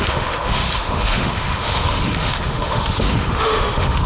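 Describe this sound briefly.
Mountain bike climbing a rocky dirt singletrack: a continuous rumble of wind and tyres on the microphone, broken by scattered sharp knocks and rattles as the bike rides over rocks.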